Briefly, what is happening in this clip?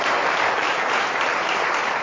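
Crowd applause: many hands clapping together, gradually fading.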